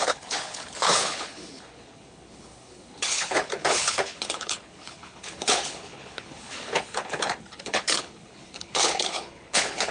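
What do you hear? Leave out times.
Plastic plumbing fittings clattering and clacking as they are rummaged through and picked out of wire store bins.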